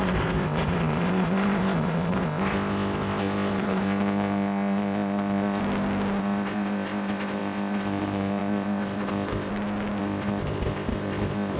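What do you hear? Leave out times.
A vehicle's engine running under way.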